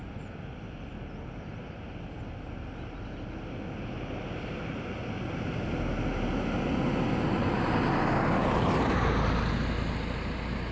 Sound effects > Vehicles
Cars drive past on a road.